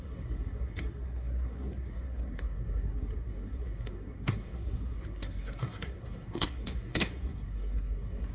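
Scattered small clicks and ticks from handling the cracked, detached screen of a Google Pixel 6 Pro, with two sharper clicks about six and a half seconds in, over a low steady hum.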